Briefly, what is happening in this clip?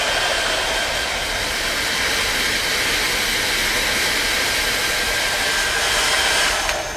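Handheld pet hair dryer running steadily on a cat's coat: rushing air with a thin, high motor whine.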